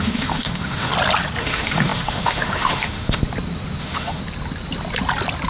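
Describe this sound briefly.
Hands sloshing and splashing irregularly in shallow muddy water, groping along the bottom for fish.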